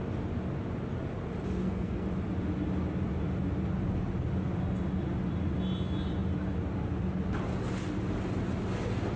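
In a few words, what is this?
traffic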